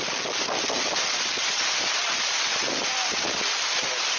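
Heavy rain shower pouring down: a loud, steady hiss of rain on wet ground and water, with a few louder splats of nearby drops.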